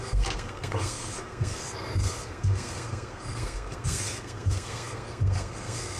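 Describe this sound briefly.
A hand rubbing and pressing on freshly set travertine wall tiles, seating them in the adhesive, with about ten soft, dull bumps at irregular intervals.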